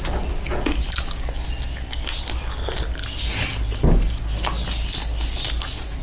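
Close-up mouth sounds of people chewing and biting steamed whole chicken: many short wet clicks and crackles, with one dull thump about four seconds in.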